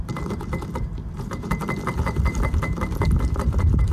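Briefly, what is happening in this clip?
Purple silicone whisk beating an olive-oil and lime-juice vinaigrette in a small glass bowl: a fast, steady ticking of the wires against the glass.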